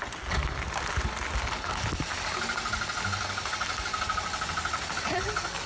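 Car tyres crunching slowly over gravel as an MGB roadster is towed on a rope, with a low, steady engine hum from the towing Land Rover. The crunching is busiest in the first half.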